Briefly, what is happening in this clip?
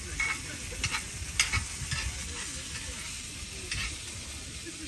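Food frying on a tabletop grill pan.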